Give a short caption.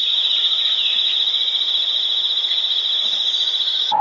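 Steady high-pitched insect drone in forest.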